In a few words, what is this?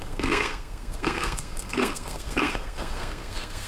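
toast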